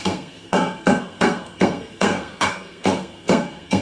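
Long wooden pestle pounding green chillies, cumin and fenugreek in a stone mortar: about eleven steady, even thuds, roughly two and a half a second. The chillies are already well crushed into a paste for chutney.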